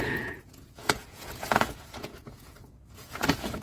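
Paper pages of a magazine being handled and turned, giving a few short rustles and crinkles.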